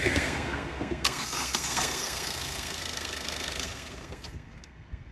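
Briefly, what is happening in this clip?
Hyundai Verna common-rail diesel engine, warmed up, running.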